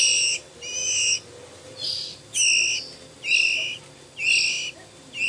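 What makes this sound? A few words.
bird chick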